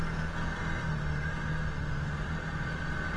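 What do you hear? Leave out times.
Side-by-side UTV engine running steadily under load as the machine climbs a steep, rocky trail.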